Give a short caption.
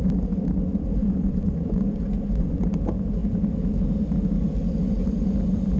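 Steady wind and road rumble on a cyclist's camera microphone while riding at speed, unbroken, with a faint click now and then.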